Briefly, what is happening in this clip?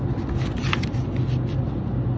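Magazine pages rustling as the cover is opened and a page is turned.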